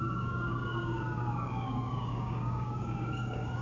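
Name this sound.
siren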